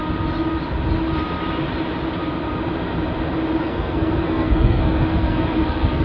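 Pacific National diesel locomotives hauling a loaded coal train as it approaches, with the engines' steady drone over a low rumble that grows slightly louder as the train nears.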